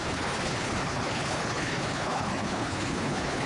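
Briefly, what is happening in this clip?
Steady, loud rushing noise of a car wash workshop.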